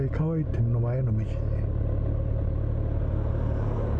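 Motorcycle engine idling with a steady low rumble while the bike waits at a traffic light.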